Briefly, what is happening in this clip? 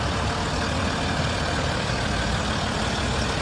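Land Rover Discovery 3's 2.7-litre V6 diesel (TDV6) engine idling steadily, with a low hum.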